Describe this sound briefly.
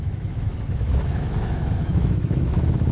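Motorbike engine running at low speed in slow, congested traffic, its note rising and falling with the throttle over a heavy low rumble.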